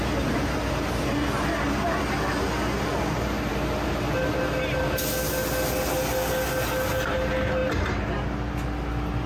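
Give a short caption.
MTR M-train electric multiple unit at a platform.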